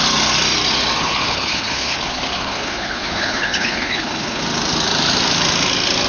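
Go-kart engines running on the track: a kart passes close by near the start and fades off, then another draws nearer and grows louder toward the end.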